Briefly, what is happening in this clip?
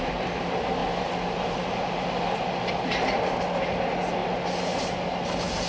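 CTA rapid-transit train running through a subway tunnel: a steady rumble of wheels on rail over a constant low motor hum, with scattered clicks from the track.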